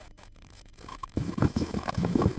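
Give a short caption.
Handling noise from the gun-mounted camera being swung about: rustling, scraping and knocks close to the microphone.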